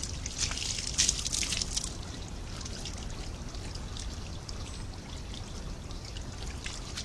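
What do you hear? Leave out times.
A raccoon paddling and splashing in a garden rock fountain, over the steady pouring and trickling of the fountain's water.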